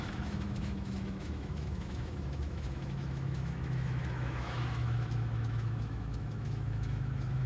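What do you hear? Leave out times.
Detroit Diesel 8V92TA two-stroke V8 diesel, freshly rebuilt with four new pistons and liners, running under load, heard from inside the bus's cab.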